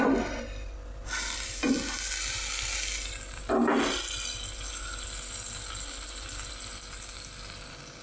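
Bread sandwich toasting in a nonstick frying pan, the fat under it sizzling with a steady high hiss that fades near the end. A metal spoon knocks against the pan or bread three times, loudest about three and a half seconds in.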